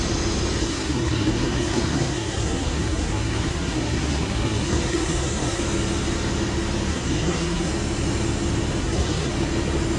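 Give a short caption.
BMW 335is Convertible's electro-hydraulic three-piece retractable hardtop folding down: a steady hum of the roof motor over a low rumble.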